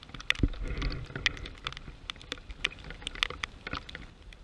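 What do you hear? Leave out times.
Heavy rain with many sharp drop ticks on the camera over a steady wash of water.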